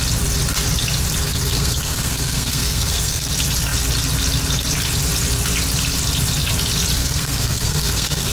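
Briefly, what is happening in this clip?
Fish pieces frying in oil in a stainless steel pan on a gas stove: a steady sizzle with scattered small crackles, over a steady low rumble.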